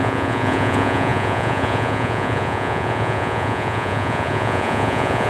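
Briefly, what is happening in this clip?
Komatsu PC120-5 excavator's diesel engine running steadily at work. A few knocks come through it.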